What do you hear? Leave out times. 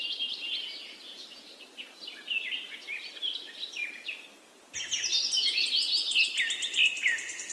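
Birds chirping in quick high bursts.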